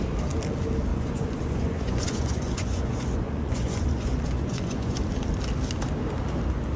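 Underground subway platform ambience: a steady low rumble of the station, with scattered light clicks and taps of footsteps on the tiled floor.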